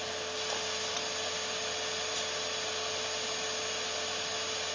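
Hot air rework station blowing steadily, an even airy hiss with one constant tone in it, as it heats a small component to desolder it from a phone logic board.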